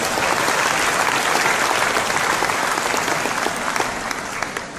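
Audience applauding: many hands clapping steadily, dying down near the end.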